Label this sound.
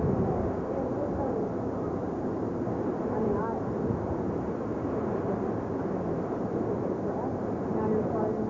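wind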